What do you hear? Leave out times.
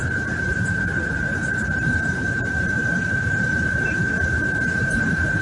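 A steady high-pitched tone, one constant pitch without a break, over a low background hiss and rumble from the audio feed.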